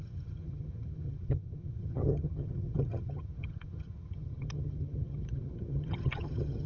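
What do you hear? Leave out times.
Wind buffeting a boom-mounted camera's microphone as a windsurfer sails, with water splashing and slapping against the board.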